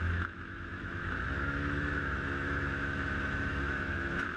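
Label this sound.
dirt bike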